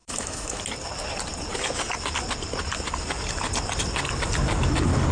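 Close-miked eating: fingers working biryani rice and chicken on a plate, and chewing, heard as a stream of small irregular wet clicks and smacks. A low rumble grows louder over the last second or so.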